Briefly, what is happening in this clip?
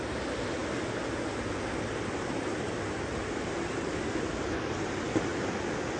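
A river in spate after heavy rain, its fast floodwater rushing in a steady, even roar.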